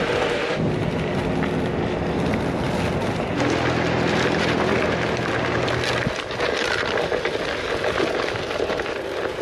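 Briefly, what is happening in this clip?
Onewheel XR electric board being ridden: the hub motor hums steadily over the rolling noise of the tyre.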